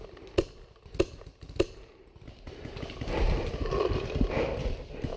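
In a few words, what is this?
paintball marker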